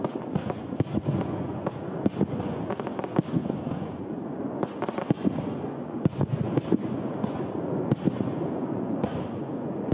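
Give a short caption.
Fireworks display: a dense, continuous barrage of rapid bangs and crackling from many shells and effects going off at once.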